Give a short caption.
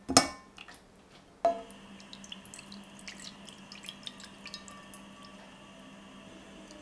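A few loud metallic clatters from a mesh sieve knocking on a metal pot.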